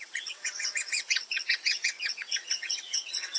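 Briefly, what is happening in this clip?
Great spotted woodpecker nestlings begging from the nest hole.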